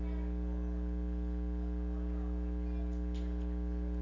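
Steady electrical mains hum with many overtones, a constant low buzz on the church sound system's audio feed.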